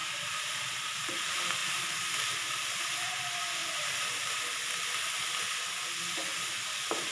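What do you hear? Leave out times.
Shredded vegetables sizzling in hot oil in an aluminium kadhai as a wooden spatula stirs and tosses them, with a few light clicks of the spatula against the pan.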